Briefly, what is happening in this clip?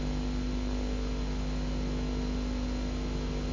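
Steady electrical hum with an even hiss from an old videotape recording.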